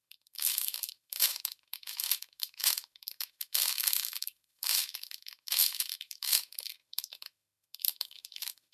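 Clear plastic packaging crinkling around an ice cream cone squishy as it is squeezed and handled in its bag, in a string of short separate crackling rustles.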